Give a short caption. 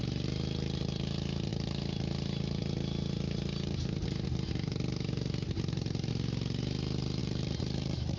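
Riding lawn tractor engine running steadily under way on gravel.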